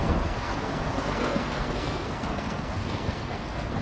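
Steady splashing of a young child swimming butterfly in flippers close by, arms and dolphin kick churning the water.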